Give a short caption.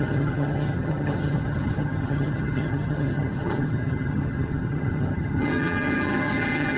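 Steady rumble of passenger train carriages rolling past on the adjacent track, with a few sharp wheel clicks.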